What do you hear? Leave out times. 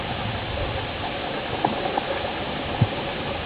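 Underwater ambience picked up by a camera in its housing: a steady rush of water with scattered short clicks and pops at irregular intervals, over a faint steady hum.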